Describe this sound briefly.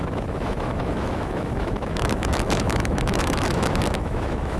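Strong wind buffeting the microphone over choppy water and waves breaking against rocks, a steady heavy rush.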